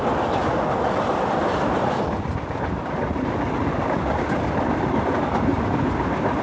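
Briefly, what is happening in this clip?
Alsthom AD24C diesel-electric locomotive running along the line at speed, heard from beside its cab: a steady mix of engine and wheels running on the rails, with a clickety-clack from the track.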